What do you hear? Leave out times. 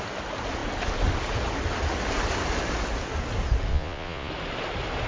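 Sea waves washing and splashing against the concrete tetrapods of a breakwater, with wind gusting on the microphone as a low rumble.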